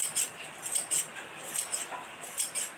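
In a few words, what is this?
scissors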